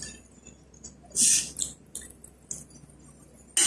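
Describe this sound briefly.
Metal spoon and fork clinking and scraping on a ceramic plate while scooping rice, in scattered strokes.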